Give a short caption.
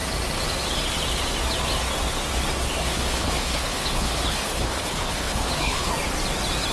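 Birds singing in the woodland beside the line: several songs of trills and quick runs of short repeated notes, over a faint steady low hum.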